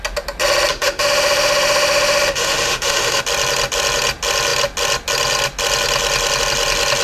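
Xiegu G90's internal automatic antenna tuner searching for a match on 24 MHz: a steady buzz with irregular relay clicks over it as the tuner steps through settings. The search is slow.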